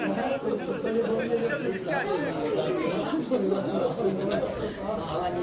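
Several people talking over one another close to the microphone, an unbroken stream of spectator chatter.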